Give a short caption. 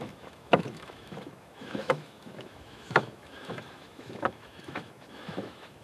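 Footsteps on a wooden boardwalk.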